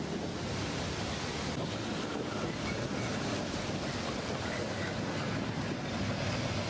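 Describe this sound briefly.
Trams and road traffic passing on wet streets.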